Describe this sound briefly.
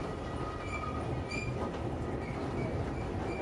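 Myoken Cable funicular car running downhill on its track: a steady rumble of steel wheels on rail with clicks at the rail joints.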